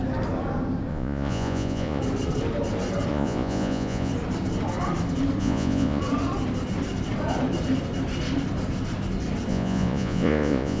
neoscenes: Auckland Intl Airport Gate 1